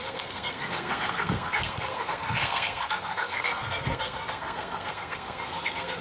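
Shiba Inu panting faintly with its mouth open.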